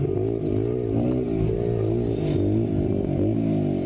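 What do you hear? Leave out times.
Single-cylinder Honda dirt bike engine being ridden along a trail, its pitch rising and falling again and again as the throttle is opened and closed.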